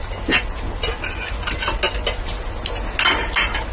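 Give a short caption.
Spoons and forks clicking and scraping against ceramic plates, in scattered irregular clinks as people eat.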